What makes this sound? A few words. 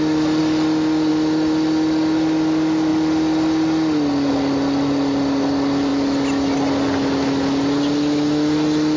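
aircraft engine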